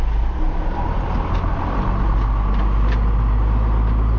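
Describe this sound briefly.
Pickup truck engine running at low speed, heard from inside the cab as the truck creeps through a parking lot.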